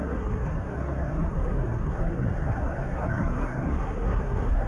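Steady engine drone and wind rush of a vehicle driving along a road, heard from on board.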